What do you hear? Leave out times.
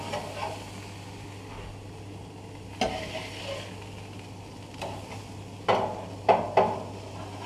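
Swordfish steaks sizzling on a hot gas barbecue grill.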